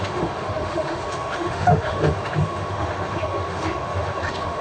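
Wooden spatula stirring chicken curry in a nonstick pan: faint scrapes and soft ticks, with two slightly louder knocks about two seconds in, over a steady faint high whine.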